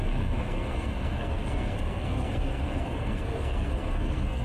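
Steady low rumble of a passenger train running, heard from inside the carriage, with a second train passing close alongside.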